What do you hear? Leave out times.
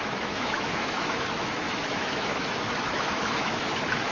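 Waterfall running, a steady rush of falling water that holds an even level throughout.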